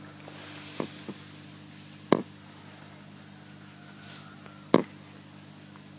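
Steady low hum of running aquarium equipment, with a few sharp knocks: two small ones close together a little past half a second in, then two louder ones about two and four and a half seconds in.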